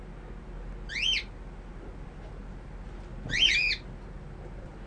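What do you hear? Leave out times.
A 9-week-old Great Dane puppy squealing during play.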